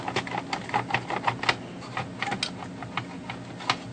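Irregular run of small clicks and creaks from the plastic case of a SkyScan atomic wall clock being worked apart by hand.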